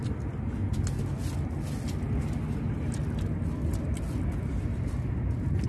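Close-up eating sounds of raw lettuce leaves and rice with chicken offal being chewed: scattered crisp crunches and clicks over a steady low rumble.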